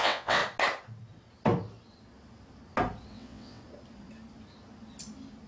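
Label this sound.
clapping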